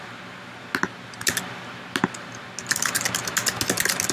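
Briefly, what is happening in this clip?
Computer keyboard typing, faint: a few separate clicks.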